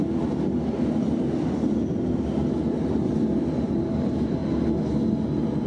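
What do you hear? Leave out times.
Berlin U-Bahn train running on its rails.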